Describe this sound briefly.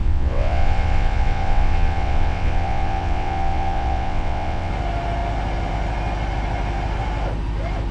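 RAM 5500 truck engine idling steadily, while the HOST Mammoth truck camper's electric jacks whine in bursts as they raise the camper.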